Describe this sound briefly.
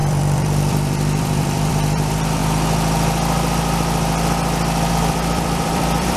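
Rebuilt 1641 cc VW Type 1 air-cooled flat-four running steadily on a test stand on its first run, held at a fast idle by a partly closed choke while cold.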